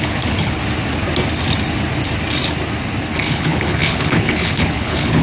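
Scattered light metallic clicks and clinks of a socket and ratchet being handled and fitted onto the steering-shaft nut, over a steady low hum.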